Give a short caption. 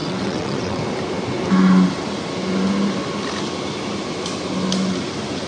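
Steady, even hiss of outdoor background noise.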